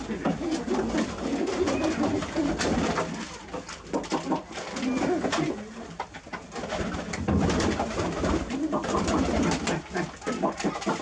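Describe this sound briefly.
A flock of domestic pigeons cooing in a small loft, the low calls going on all through, with frequent short clicks and flutters from the birds moving about.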